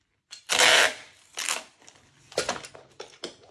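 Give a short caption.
Plastic packaging crinkling and tearing as it is handled and pulled open.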